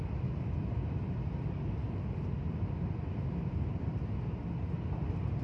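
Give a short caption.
Steady low rumble inside a Shinkansen bullet train's cabin at speed.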